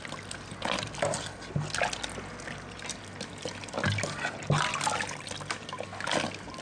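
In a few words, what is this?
butter kneading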